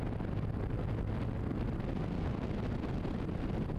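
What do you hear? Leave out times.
Yamaha Exciter jet boat running at speed, its engine drone steady under heavy wind buffeting on the microphone.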